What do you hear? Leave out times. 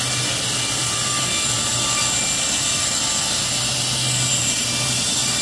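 The band saw of an old sawmill, built in 1938, running and cutting lengthwise through a poplar log, a loud steady mechanical noise.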